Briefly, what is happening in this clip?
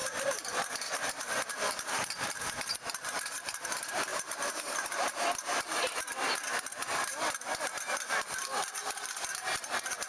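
Many fencing blades clicking and clashing against each other in a dense, irregular clatter as several pairs of fencers drill at once.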